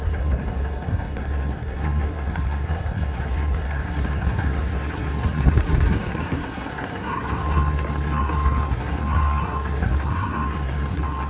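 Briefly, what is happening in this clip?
2011 Ram 5500's 6.7-litre Cummins turbo-diesel engine idling steadily.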